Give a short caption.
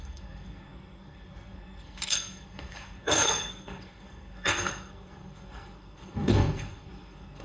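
Metal spoon clinking against a ceramic serving bowl, about nine separate clinks as cream is spooned over the curry.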